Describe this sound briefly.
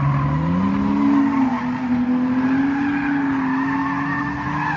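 Stock car engines idling with a steady low drone.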